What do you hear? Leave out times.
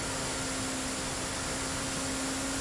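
Electric motor and propeller of a Freewing P-51D foam RC warbird, heard from a camera mounted beside the spinning prop.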